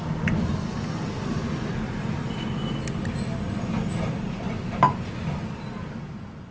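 Steady low background rumble with a few light clicks and one sharper clink about four and a half seconds in.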